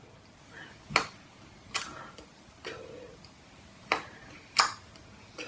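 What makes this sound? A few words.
hand movements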